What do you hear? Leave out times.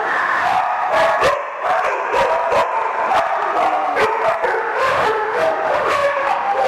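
Many dogs barking and yipping at once: a loud, continuous din of overlapping barks with no pause.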